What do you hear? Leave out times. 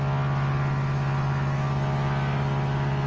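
Steady low mechanical hum with a strong low tone and many even overtones, unchanging throughout, like a motor running in the shop.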